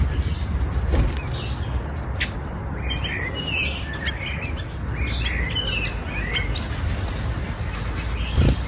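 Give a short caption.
Small aviary birds (finches, weavers and bishops) chirping in many short, high calls scattered throughout, over a steady low rumble.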